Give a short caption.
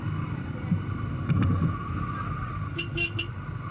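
Yamaha YBR-G 125 cc single-cylinder motorcycle engine running at low speed.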